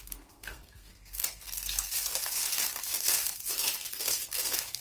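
Thin clear plastic packaging crinkling as hands handle and unwrap small parts. It is soft at first, then dense and continuous from about one and a half seconds in.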